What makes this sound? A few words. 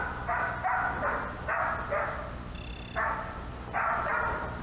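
dog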